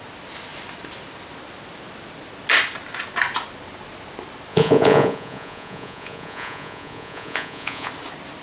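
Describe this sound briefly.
Sharp plastic and metal clicks from the parts of a Silverback SRS airsoft sniper rifle being handled as its buttpad is taken off.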